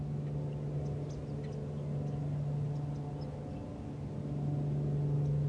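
Steady low mechanical hum, like a distant motor, dipping slightly about three and a half seconds in and coming back up a second later, with faint short high chirps of small birds over it.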